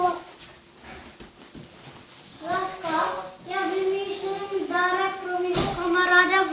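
A young child's voice singing in long held notes, after a brief sliding vocal sound at the start, with one short knock about five and a half seconds in.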